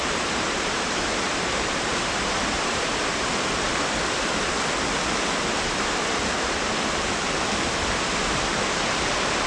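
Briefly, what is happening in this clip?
River water rushing through a canyon: a steady, even rush with no break, growing slightly louder.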